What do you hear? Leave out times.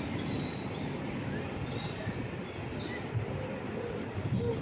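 Small birds chirping in two quick runs of high notes over steady outdoor background noise, with a couple of short low thumps.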